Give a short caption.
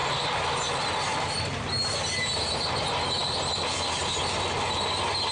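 Crawler bulldozer at work: steel tracks squealing and clanking over a continuous din, with the diesel engine's low note shifting up and down several times as it loads and eases off.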